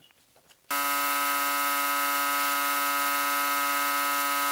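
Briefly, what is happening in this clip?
Paint spray gun spraying wood finish.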